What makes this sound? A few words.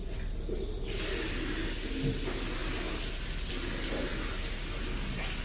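water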